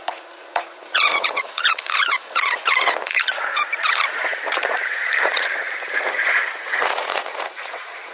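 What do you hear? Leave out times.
Hand tools and engine parts clicking, clinking and scraping as hands work among the spark plugs and plug leads of a 1966 Hillman Imp's engine.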